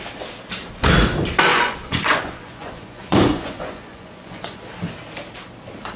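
A house's front door banging shut among several knocks and thuds; the sharpest bang comes about three seconds in.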